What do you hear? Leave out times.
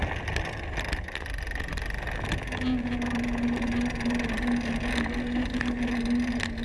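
Steady rushing noise of a Hobie Cat 16 catamaran sailing fast, mostly wind buffeting the microphone.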